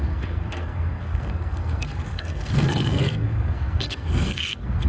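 Flat steel lid plate scraping and clanking as it is pushed with a wooden stick across the rusted steel top of a fire cooker to cover the hole, louder from about two and a half seconds in. Under it there is a steady low rumble.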